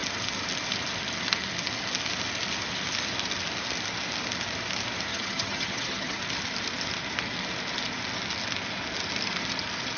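T-bone steak sizzling in a frying pan: a steady hiss with a couple of faint pops.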